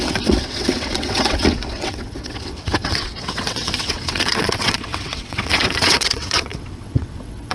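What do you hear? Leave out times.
Papers rustling and crinkling, with small clicks and knocks, as someone searches through documents.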